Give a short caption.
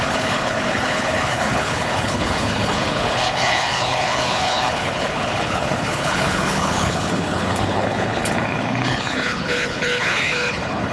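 Heavy diesel trucks driving out one after another, engines running as they pull past. Horns sound over them.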